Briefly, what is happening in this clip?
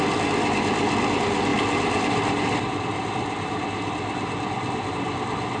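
A few faint scrapes and taps of hand tools on wood.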